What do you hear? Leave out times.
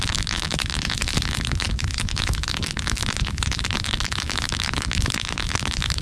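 Log fire crackling, with many sharp snaps and pops over a low steady rumble of flame.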